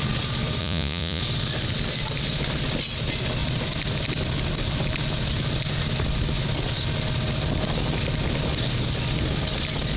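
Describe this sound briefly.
A CN freight train led by EMD SD60F and SD40-2W diesel locomotives running close alongside, a steady loud noise of diesel engines and rolling train with no let-up.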